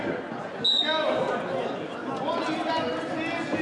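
A short, sharp referee's whistle blast about a second in, starting the wrestling, over several voices of coaches and spectators calling out.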